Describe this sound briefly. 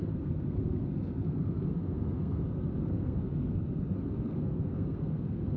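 Cabin noise of an Airbus A320 climbing after takeoff: a steady, deep rumble of engines and airflow heard from inside the cabin, with a faint steady hum in it.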